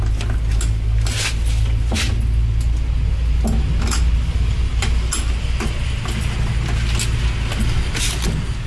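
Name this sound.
spanner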